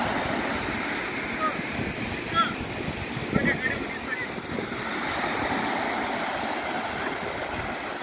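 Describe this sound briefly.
Sea surf breaking and washing up a sandy beach: a steady rush that swells and eases as each wave comes in, with faint voices of people in the water.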